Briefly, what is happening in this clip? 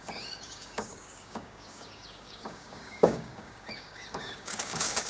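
Birds chirping in the background.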